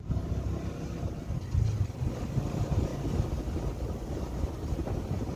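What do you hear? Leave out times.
Vehicle engine running and wind rushing over the microphone while riding along a road in traffic.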